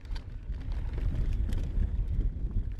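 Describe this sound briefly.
Knolly Fugitive mountain bike descending a dirt singletrack: tyres rolling over dirt and roots with the chain and frame clattering, over a heavy rumble of wind on the camera's microphone.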